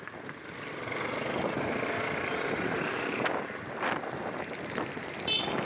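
Motorcycle ride through town traffic: wind rushing over the microphone along with the bike running and the traffic around it. A short high tone sounds just before the end.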